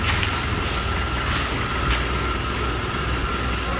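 Rough-terrain forklift's engine running with a steady low rumble as it drives slowly carrying a loaded pallet.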